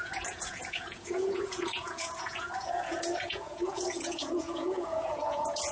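A crowded shoal of four-week-old catfish fingerlings splashing at the water surface as they feed, with many small, sharp, irregular splashes and drips.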